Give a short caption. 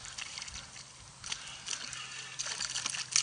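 Water sloshing and splashing at the side of a boat as a hooked pike is brought in.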